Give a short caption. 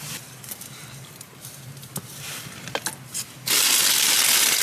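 Clear plastic food bag crinkling and rustling as it is handled.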